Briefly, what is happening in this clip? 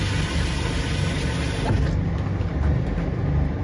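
Ramen noodles boiling and bubbling in a pan of water, stirred with tongs.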